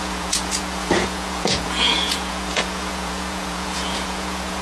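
Masking tape being pulled off its roll and torn: a few sharp snaps and ticks, the loudest about one and a half seconds in, followed by a short rasp of tape peeling from the roll.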